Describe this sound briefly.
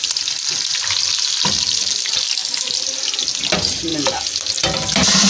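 Tadka of garlic, green chilies and cumin sizzling steadily in hot oil in a steel pan.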